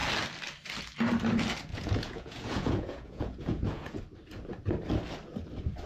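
Cardboard microphone box and its plastic wrapping being handled: crinkling rustle at the start, a louder knock about a second in, then a string of light scrapes and taps as the box is pushed and its flap folded shut.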